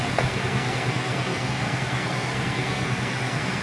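Steady low hum with an even hiss over it, running unchanged: constant kitchen background noise by the stove.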